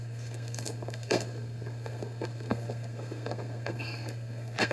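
Fingers picking and scratching at the sealed cardboard box of a new laptop, with two sharp clicks on the cardboard, one about a second in and one near the end, over a steady low hum.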